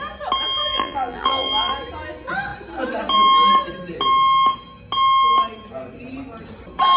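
School fire alarm horn sounding the evacuation signal: loud, high beeps of about half a second each, in groups of about three with short pauses between groups, set off when a student allegedly pulled the fire alarm.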